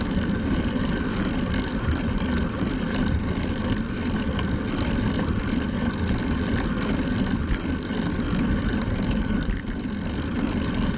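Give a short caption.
Steady wind rush on a road bike's handlebar-mounted camera while riding at speed, mixed with the rumble of the tyres on asphalt.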